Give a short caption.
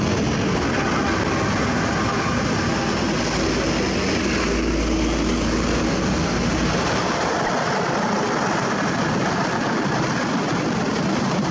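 Heavy diesel trucks hauling excavators drive past on a road, with motorbike traffic.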